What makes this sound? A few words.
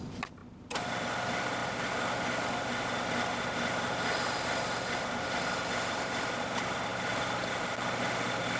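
drill press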